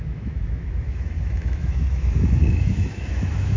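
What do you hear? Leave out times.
Low, steady rumble of a freight train rolling away on the track, with wind buffeting the microphone.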